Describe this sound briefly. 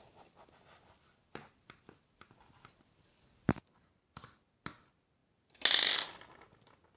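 Plastic toy horse tapped along a wooden floor, its hooves clicking a dozen or so times.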